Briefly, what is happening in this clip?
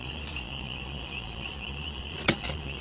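Crickets chirring steadily.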